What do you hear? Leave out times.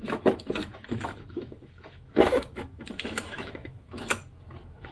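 Gloved hands pushing and bending the brake pipes and hoses around a master cylinder in an engine bay: irregular clicks, knocks and rattles.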